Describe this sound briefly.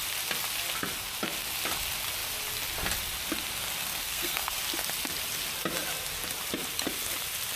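Sanxian doupi frying on a large flat black griddle: a steady sizzle, broken by many irregular clicks and scrapes of a metal spatula cutting the slab into squares. It is fried slowly over low heat so the egg-and-bean skin crisps.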